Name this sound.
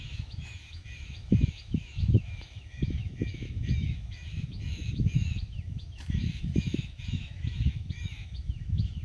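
bird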